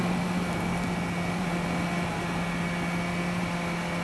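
Kawasaki Versys motorcycle cruising at a steady speed: a steady low drone with an even hiss of wind and road noise.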